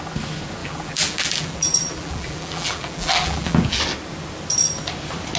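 Dry cat kibble dropped piece by piece into a ceramic cat bowl: sharp clicks and clinks in three bunches, some with a brief ring.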